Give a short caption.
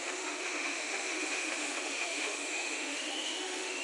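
Hydraulic mobile crane's engine running steadily as a hiss with a faint hum while it holds a steel girder member on its hook.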